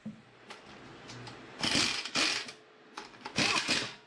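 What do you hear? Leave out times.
Cordless impact wrench hammering in repeated short bursts, running the bearing (main) cap bolts down snug on a Ford 8.8 differential carrier before the backlash is checked.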